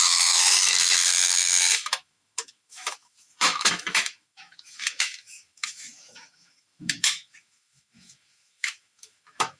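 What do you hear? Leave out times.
Homemade pencil-box security alarm buzzing harshly in several loud bursts.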